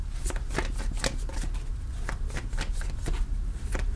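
A tarot deck being shuffled by hand: an uneven run of short card flicks and slaps, about three or four a second.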